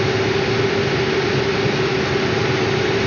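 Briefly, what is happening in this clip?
Steady cabin drone of a small twin-engine propeller airplane in cruise, heard from inside the cabin: engine and propeller noise with one strong, unchanging hum.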